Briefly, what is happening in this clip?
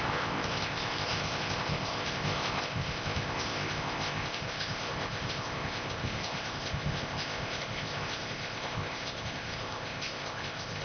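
Belt-driven metal lathe running in a line-shaft machine shop: a steady dense clatter of gears and flat belts over a low steady hum.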